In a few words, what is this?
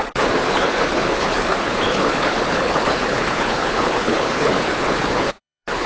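stream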